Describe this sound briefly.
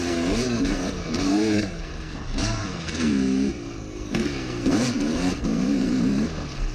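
Two-stroke Yamaha YZ250 dirt bike engine being ridden hard, its pitch rising and falling over and over as the throttle is opened and closed through the gears.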